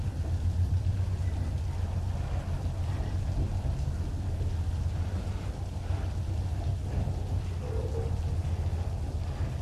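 Heavy rain pouring down, with a steady low rumble from a freight train of wagons loaded with eucalyptus logs rolling slowly past.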